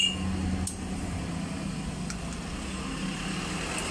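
An amplifier's main relay clicking on, heard as a couple of sharp clicks in the first second over a steady low hum. The relay engages now that its connections are attached.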